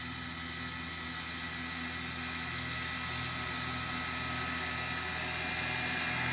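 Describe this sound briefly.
Kubota G2160 ride-on mower running steadily while mowing with its 52-inch mulching deck, growing gradually louder as it drives closer.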